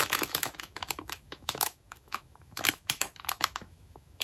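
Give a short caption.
Clear plastic wrapping crinkling in irregular bursts as a small bagged plush doll is handled.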